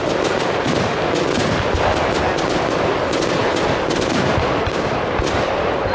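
Aerial firework shells bursting in rapid, irregular succession, a continuous barrage of bangs several times a second with no pauses between them.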